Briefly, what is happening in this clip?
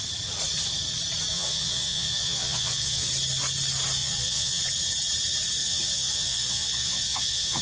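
Steady high-pitched chorus of insects buzzing without a break.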